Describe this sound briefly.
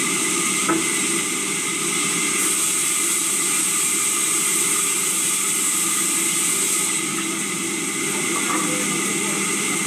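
Sawmill saw running steadily while timber is fed through it by hand.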